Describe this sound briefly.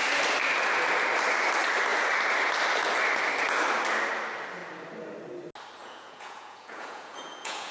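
Table tennis ball being hit back and forth in a rally: a series of sharp, separate pings and clicks off the paddles and table.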